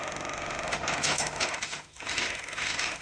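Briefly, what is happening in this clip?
Small electric motor of a rotating butterfly cat toy running.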